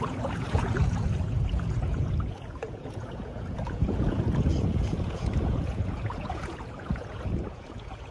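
Wind rumbling in gusts on the microphone, over small waves lapping against shoreline rocks.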